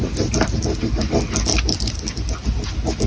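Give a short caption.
A wooden stick rubbing quickly back and forth over a rub-on transfer sheet on a playing card: faint, fast scratching on paper.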